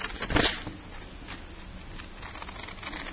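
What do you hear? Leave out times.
Scissors cutting paper: a few short snips with paper rustling.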